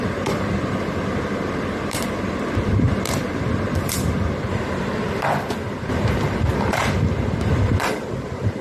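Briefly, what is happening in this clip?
Plastic marker pens clicking and clattering as they are picked up and put away into a plastic pen case: a scattered series of separate sharp taps, about nine in all, over a faint steady background hum.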